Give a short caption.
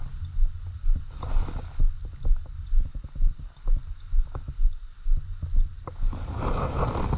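Wind rumbling and buffeting on the microphone.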